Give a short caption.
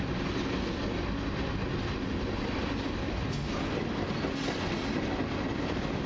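Freight train's tank cars and boxcars rolling past: a steady rumble and rattle of steel wheels on the rails.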